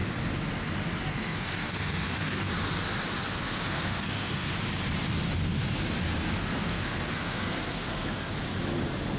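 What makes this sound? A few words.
thunderstorm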